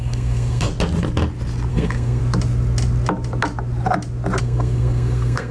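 Scattered metallic clicks and knocks of rifle parts being handled: the trigger housing of a Browning Automatic Rifle being taken out and swapped. A loud steady low hum runs underneath.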